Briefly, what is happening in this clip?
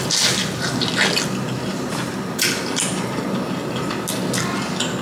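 Close-up eating sounds: a sauced piece of corn on the cob being bitten and chewed.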